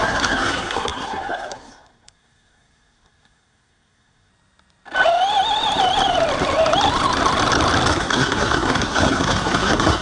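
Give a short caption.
Slash radio-controlled truck driving, heard from a camera mounted on it: its motor whine rises and falls with the throttle over constant drivetrain and tyre noise.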